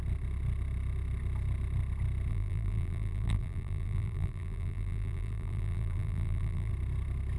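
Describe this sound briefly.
A fishing boat's motor running under way, a loud low rumble.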